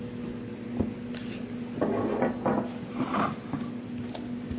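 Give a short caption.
Hands-on kitchen prep sounds: scattered knocks of things set down on a wooden counter.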